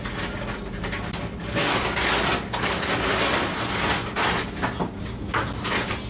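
Cookware and utensils handled at a stovetop: short rushes of scraping noise about one and a half and two and a half seconds in, then a few sharp knocks and clicks.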